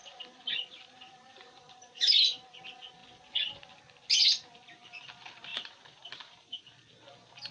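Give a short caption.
Lovebirds chirping in short, sharp, high calls, many in quick succession and some louder than others, with dry corn husks rustling as the birds pull at them.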